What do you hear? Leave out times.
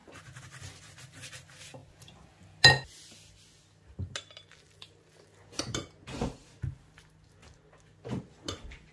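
Soft brushing of egg wash over sheets of dough.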